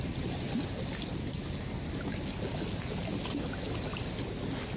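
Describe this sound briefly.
Small waves lapping and trickling against a stony shore: an even wash of water dotted with many little splashes.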